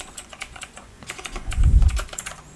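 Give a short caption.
Typing on a computer keyboard: a quick, uneven run of light key clicks.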